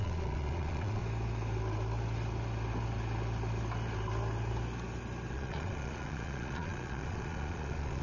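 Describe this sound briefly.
Diesel engines running steadily while a JCB 3DX backhoe loader works its arm.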